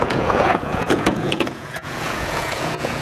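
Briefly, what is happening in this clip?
Skateboard wheels rolling over concrete, with sharp clacks of the board hitting the ground scattered throughout.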